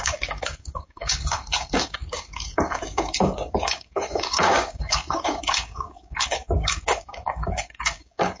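Close-up chewing and biting of chicken pulao eaten by hand, with a chicken drumstick bitten into: irregular wet mouth clicks and smacks, several a second.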